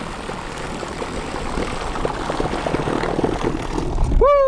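Bow-mounted Garmin electric trolling motor's propeller churning shallow, weedy water as it drags the bass boat through, a steady rushing with many small ticks. Near the end a man's voice breaks in with a long, drawn-out call.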